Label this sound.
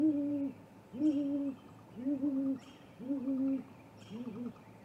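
owl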